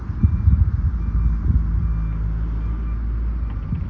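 Wind rumbling and buffeting on the microphone in uneven gusts, with faint, intermittent high beeping tones and a low steady hum in the background.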